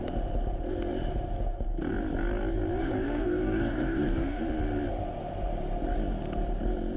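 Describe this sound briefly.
Kawasaki KX450F motocross bike's single-cylinder four-stroke engine, heard close from the bike itself, revving up hard and dropping back again and again as the rider accelerates, shifts and slows through the turns of a dirt track.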